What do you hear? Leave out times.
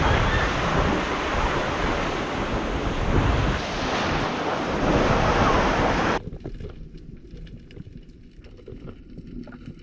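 Wind and surf on a beach.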